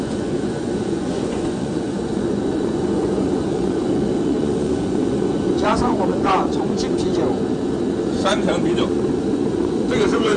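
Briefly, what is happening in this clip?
Steady, loud low roar of a commercial gas wok burner at full flame while a wok of chili and bean-paste base fries.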